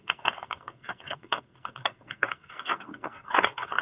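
Origami paper being opened out and creased by hand: faint, irregular crinkles and taps, busier near the end.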